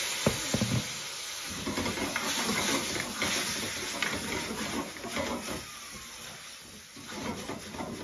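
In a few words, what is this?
sizzling pan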